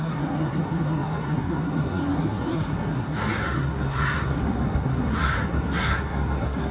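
A crow cawing four times, short harsh calls starting about three seconds in, over a steady low hum.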